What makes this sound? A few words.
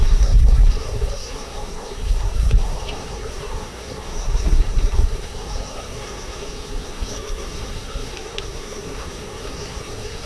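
insects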